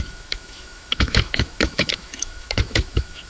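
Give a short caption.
Typing on a computer keyboard.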